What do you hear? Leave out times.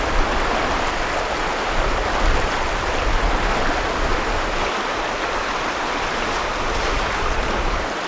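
Steady rushing of a river flowing over shallow riffles.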